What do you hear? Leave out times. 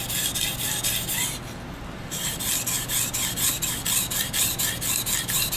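Steel knife blade scraped back and forth across a whetstone in quick, even sharpening strokes.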